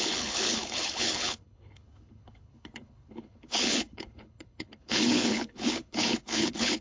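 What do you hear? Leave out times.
Red cordless ratchet on a deep 10 mm socket backing out the EGR valve's bolts.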